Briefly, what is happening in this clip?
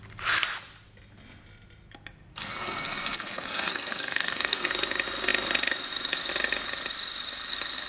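Cordless drill boring into the aluminium of an ATV clutch side cover, with a steady high motor whine.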